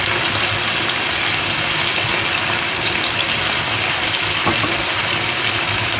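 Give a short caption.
Sauce-glazed chicken pieces sizzling steadily in a frying pan.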